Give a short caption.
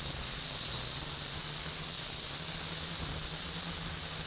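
Small quadcopter drone's electric motors and propellers whining very loudly and close, heard from the drone itself.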